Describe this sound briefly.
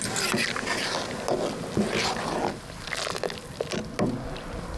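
Metal slotted spoon stirring a large aluminium pot of boiling stock: liquid sloshing, with the spoon clinking sharply against the pot many times.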